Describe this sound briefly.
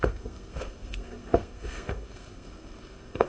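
Hard plastic parts of a Bissell PowerForce Bagless vacuum clicking and knocking irregularly as they are handled and fitted into the plastic base by hand.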